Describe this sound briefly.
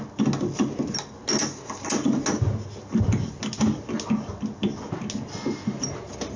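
Chuck key clicking and clinking in the jaw screws of a four-jaw lathe chuck as each jaw is nipped up in turn to grip the workpiece: irregular light metal clicks and knocks.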